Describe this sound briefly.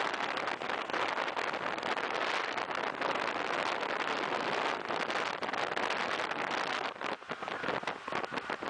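Steady rush of wind and road noise at a moving car's open window, with the running noise of the car alongside mixed in; no distinct engine note stands out.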